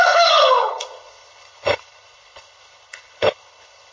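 A man's high-pitched whooping cry on stage, two quick cries that fall in pitch over about a second. After it comes quiet with a low steady hum and a few faint clicks.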